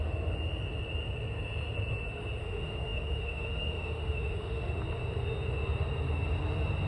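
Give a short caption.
Freight train cars rolling past with a steady low rumble, and a thin steady high tone over it.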